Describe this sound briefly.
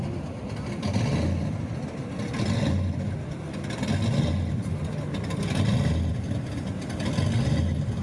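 Classic cars cruising slowly past at a car show parade, a continuous engine rumble that swells and fades as one car after another goes by.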